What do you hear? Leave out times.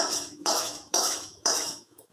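Spoon scraping and knocking against a stainless steel pan as thick masala is scraped out onto a banana leaf. Handling noise comes first.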